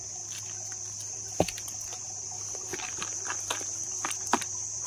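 Steady high-pitched insect drone, with scattered light clicks and rustles from a plastic tub being handled and weaver ant eggs poured into it from a plastic basin; the sharpest click comes about one and a half seconds in.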